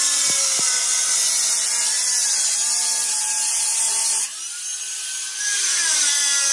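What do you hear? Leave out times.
Angle grinder with a diamond disc cutting into a granite countertop, its motor pitch sagging and recovering as the blade bites into the stone.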